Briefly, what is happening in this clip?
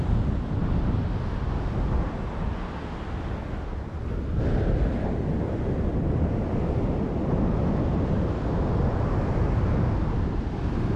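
Ocean surf washing steadily on a sandy beach, with wind buffeting the microphone and adding a low rumble.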